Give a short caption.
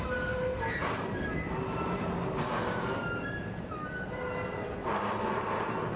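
Ford hi-rail pickup truck rolling along the rails close by behind a freight train, with short squeals from the wheels on the rail over a steady rumble of rolling stock.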